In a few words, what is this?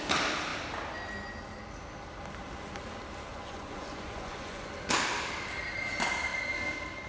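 sound blanket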